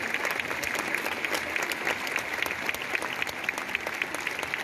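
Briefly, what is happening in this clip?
Large audience applauding, many hands clapping at once in a dense, steady patter.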